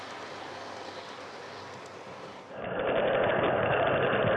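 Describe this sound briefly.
Model train rumbling along its track.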